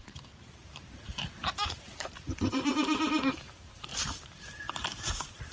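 Goat bleating: a brief call about one and a half seconds in, then one longer quavering bleat. Rustling of hay follows near the end.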